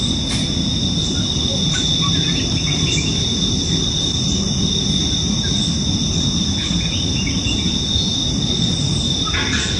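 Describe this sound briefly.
Steady high-pitched insect drone, one continuous buzzing chorus with no break, over a low background rumble.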